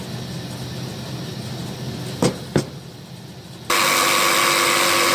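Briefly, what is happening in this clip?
Wooden parts being handled and knocked on a plywood workbench.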